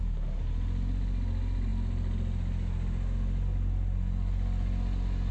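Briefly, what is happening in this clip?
Toro Workman 3300-D's three-cylinder diesel engine running as the utility vehicle drives in circles on dirt.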